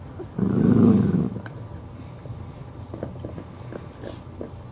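Maltese dog growling for about a second, a warning to the puppy to keep off his bone. Then quieter scattered clicks of him gnawing the bone.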